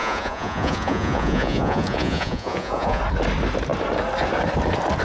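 Loud, steady rustling and crackling noise, dense with small clicks and with no clear voice in it.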